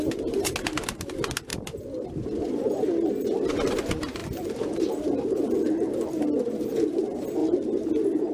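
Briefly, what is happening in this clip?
Shirazi pigeons cooing, many birds overlapping in a continuous low cooing chorus, with scattered small clicks among them.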